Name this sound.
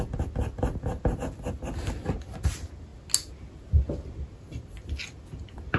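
coloured pencil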